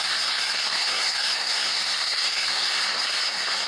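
A dense, steady rattle of rapid clicks, like a ratchet being turned quickly.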